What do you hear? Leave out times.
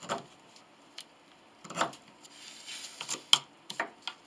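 Narrow quarter-inch wood chisel paring hard maple pinblock stock at an angle by hand: many short scraping cuts in uneven bursts.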